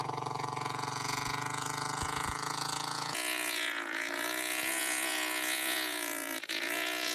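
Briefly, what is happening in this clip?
Royal Enfield Bullet single-cylinder engine running, its exhaust led through an extension pipe into ditch water.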